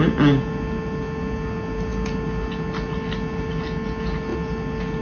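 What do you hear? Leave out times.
Someone chewing crab, with faint scattered mouth clicks over a steady electrical hum.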